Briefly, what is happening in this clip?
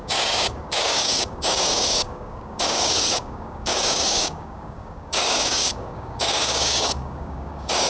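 Compressed-air spray gun with a gravity-feed cup spraying automotive primer in short trigger pulls.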